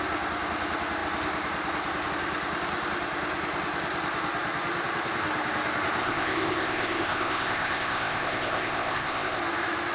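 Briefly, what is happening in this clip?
1998 Suzuki Marauder's 805 cc V-twin engine starting.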